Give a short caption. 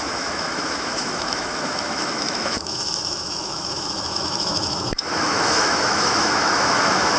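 Street traffic noise.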